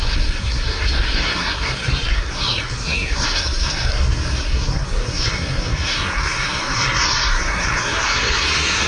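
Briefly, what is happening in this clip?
Distant whine of an HSDJETS 105 mm electric ducted-fan F-16 jet in flight, over a steady low rumble.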